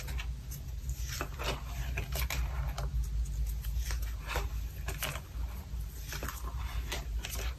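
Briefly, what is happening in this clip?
Clear plastic binder pocket sleeves crinkling and rustling as the pages of a ring binder are turned by hand, with many small irregular clicks and taps, over a steady low hum.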